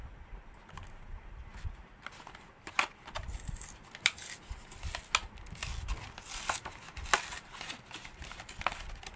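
Plastic blister packaging crinkling and clicking as hands handle it and work it open. The sharp, irregular crackles are sparse at first and come thick and fast from about a quarter of the way in.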